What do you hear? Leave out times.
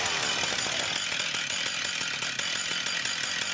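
Chainsaw cutting into an ash log, its engine revving high and dipping in pitch several times as it loads up in the wood and recovers.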